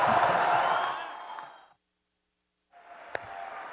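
Audience applause, an even clatter that fades out about halfway through into a moment of dead silence; faint room noise then returns with a single knock.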